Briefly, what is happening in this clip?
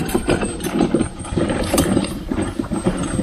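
Gorilla Cart poly dump cart being pulled along, its plastic bed and steel frame rattling and clicking with many sharp knocks as its wheels roll over concrete.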